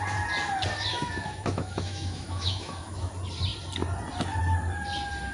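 Small birds chirping repeatedly while a rooster crows twice, each crow long and drawn out, slightly falling in pitch: once at the start and again about four seconds in. A few faint clicks are heard between the calls.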